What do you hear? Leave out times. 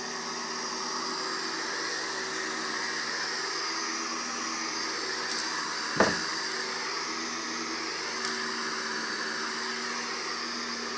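Minuteman upright vacuum cleaner running steadily as it is pushed over carpet, a motor hum with a high hiss.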